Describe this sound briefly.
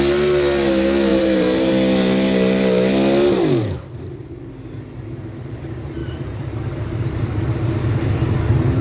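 Pro stock 4x4 pulling truck's engine running at high revs under load during a pull.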